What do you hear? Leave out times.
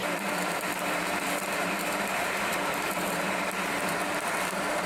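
Stick (SMAW) welding arc crackling and hissing steadily while a root pass is run on a steel pipe joint, with a steady low hum underneath.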